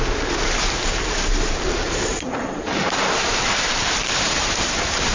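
Steady rushing noise of wind on the microphone and grass rustling as someone moves through tall grass, with one short click about two seconds in.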